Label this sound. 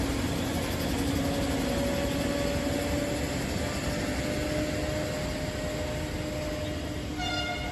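freight train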